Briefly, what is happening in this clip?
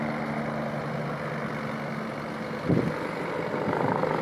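Agusta A109 twin-turbine helicopter running.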